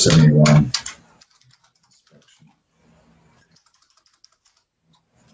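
A quick, loud flurry of typing on a computer keyboard lasting about a second, followed by a few faint scattered key clicks.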